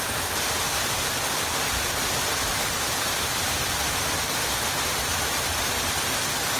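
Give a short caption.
Steady splashing rush of a narrow waterfall pouring down a rock face into a pool.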